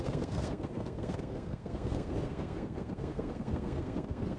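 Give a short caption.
Strong wind buffeting the camcorder microphone.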